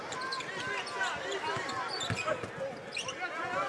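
A basketball being dribbled on a hardwood court: repeated low thumps under a steady arena crowd murmur, with short voices and squeaks in between.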